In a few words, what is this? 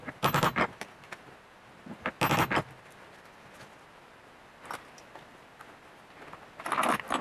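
hammer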